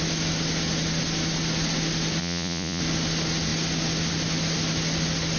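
Dal mill machinery running steadily: a constant loud drone, a steady hum with a hiss over it.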